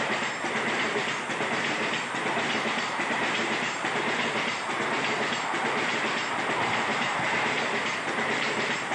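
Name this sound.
train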